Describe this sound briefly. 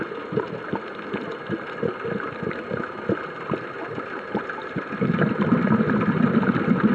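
Scuba diver breathing through a regulator underwater.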